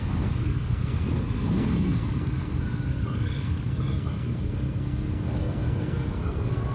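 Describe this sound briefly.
A group of big touring and adventure motorcycle engines running together in a steady low rumble.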